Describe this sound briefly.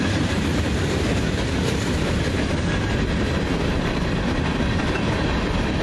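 Freight cars rolling past: a steady rumble of steel wheels on rail as a long string of boxcars and covered hoppers goes by.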